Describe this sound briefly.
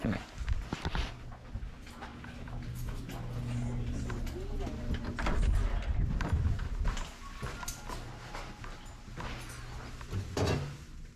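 Walking and handling noises at a home breaker panel: its metal door is opened and a tripped circuit breaker is switched back on, with scattered knocks and clicks and one loudest knock late on. A steady low hum runs underneath.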